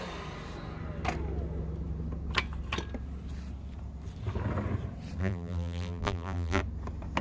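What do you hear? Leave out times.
Makita 18V LXT brushless sub-compact circular saw running free with a cordless wet/dry vac drawing through its dust port.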